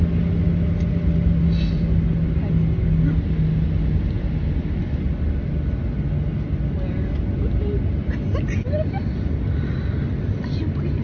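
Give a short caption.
Airliner cabin noise.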